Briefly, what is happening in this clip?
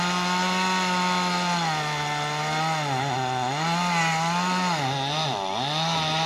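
Two-stroke chainsaw cutting into a dead tree, running at high revs with the engine speed rising and falling as the chain bites.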